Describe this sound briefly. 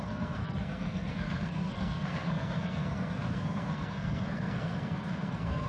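Steam locomotive of the Strasburg Rail Road working hard with a passenger train, heard as a steady rumble that grows slightly louder as it approaches.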